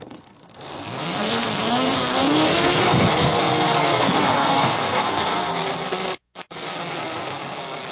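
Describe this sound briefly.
72-volt electric quad bike's motor accelerating hard: its whine rises and falls in pitch over a hiss of tyre noise, picked up by a radio mic on the quad.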